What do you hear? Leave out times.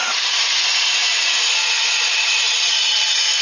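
DeWalt sliding miter saw running and cutting through a wooden board.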